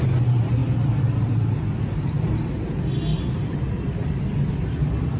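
Steady low mechanical rumble, like running machinery or engines, louder in the first two seconds and then easing slightly. A faint short high tone sounds about three seconds in.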